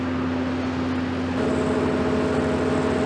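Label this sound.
boat hoist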